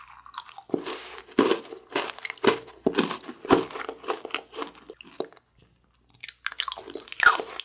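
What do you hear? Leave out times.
Crisp crunching and chewing as an edible hairbrush-shaped purple dessert is bitten into and eaten, in clusters of sharp crackles with short pauses between them.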